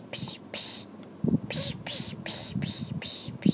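A person whispering: a string of short hissy syllables with no voiced tone, with a couple of brief low bumps, the loudest near the end.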